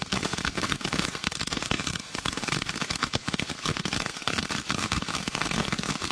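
Ground fountain firework spraying sparks with a dense, rapid crackle of many small pops, unbroken throughout.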